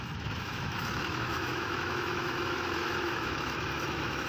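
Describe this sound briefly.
Fiat 640 tractor's diesel engine running steadily under load as it works loose soil with a rear blade.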